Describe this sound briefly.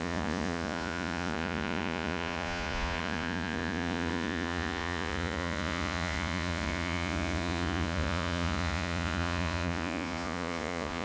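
Sports-racing car's engine heard from the cockpit under hard acceleration.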